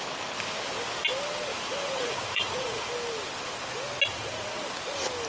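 Three short bleeps from carp bite alarms about a second and a half apart, set off as the lines are set on the rods. Behind them a bird coos faintly in repeated pairs of soft notes.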